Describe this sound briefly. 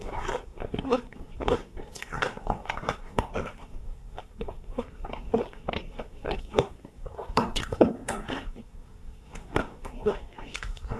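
Hong Kong egg waffle being bitten and chewed: steady crisp crunching and chewing, with louder crunchy bites now and then.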